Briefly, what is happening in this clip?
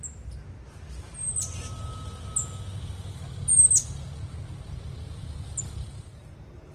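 Small songbirds calling: high, thin, down-slurred chirps several times.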